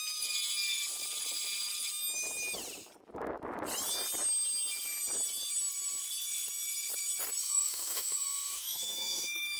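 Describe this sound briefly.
Corded rotary multi-tool running with a high, steady whine as it grinds paint off the steel chassis down to bare metal.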